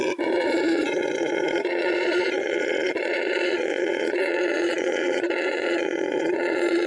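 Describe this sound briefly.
Male red howler monkey howling loudly.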